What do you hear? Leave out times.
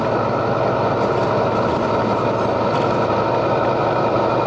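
Volvo B9TL double-decker bus's diesel engine and transmission running steadily as the bus drives, with a whine that glides up and down with speed.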